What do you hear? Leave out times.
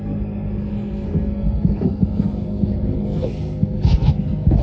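A steady motor hum aboard a boat.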